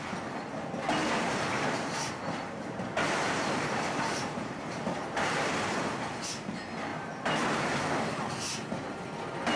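Forge machinery running in a steady cycle: a sudden surge of loud rushing noise about every two seconds, settling between surges.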